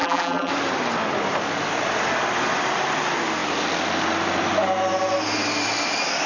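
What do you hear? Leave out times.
Heavy diesel trucks driving past close by, their engines pulling away and changing pitch as they run through the gears.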